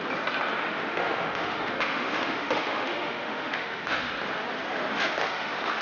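Ice hockey play: a steady hiss of skates on the ice and general rink noise, broken by several sharp clacks of sticks, puck and boards.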